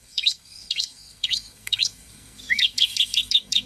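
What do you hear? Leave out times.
Bar-winged prinia (ciblek) singing.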